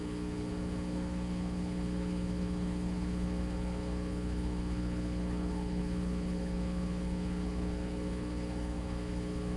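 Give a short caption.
Steady electrical mains hum with a stack of overtones, carried in the chamber's audio feed.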